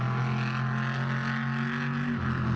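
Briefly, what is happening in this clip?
Monster truck engine running at high revs under throttle.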